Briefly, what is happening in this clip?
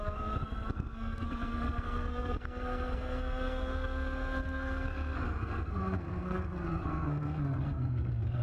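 125cc two-stroke TaG kart engine heard onboard.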